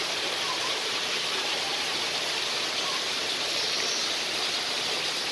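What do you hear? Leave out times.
Man-made waterfall spilling down an artificial rock face: a steady rush of falling and splashing water.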